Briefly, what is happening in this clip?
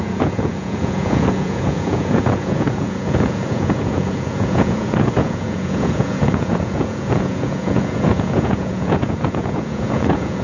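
Four outboard motors on a fibreglass speedboat running at speed, a steady drone over the rush of the wake and wind on the microphone.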